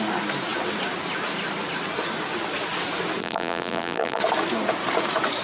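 Forest ambience with short, high, falling bird chirps recurring every second or two, and a quick cluster of sharp clicks about four seconds in.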